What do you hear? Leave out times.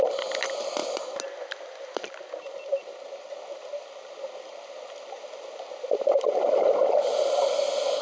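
Scuba diver's breathing heard underwater through the regulator.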